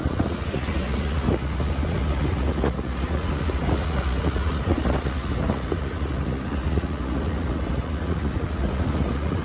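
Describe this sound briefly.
Steady low rumble of vehicles driving on the road, engine and tyre noise, with wind buffeting the microphone.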